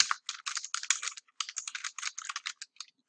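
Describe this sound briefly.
Computer keyboard typing.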